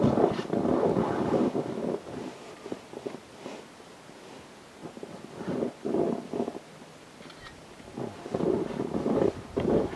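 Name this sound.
rustling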